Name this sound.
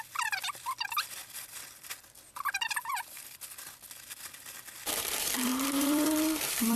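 paper rustling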